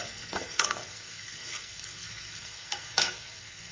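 Flat metal spatula scraping and knocking against a metal kadai as cauliflower and potato are stirred in frying spice paste, over a steady sizzle. A few separate scrapes, the loudest about three seconds in.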